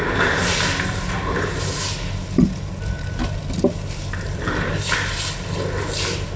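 Rustling and handling sounds from a haircut, with the stylist working the hair under a plastic cape, several short rustles and two sharp knocks near the middle, over a steady low hum.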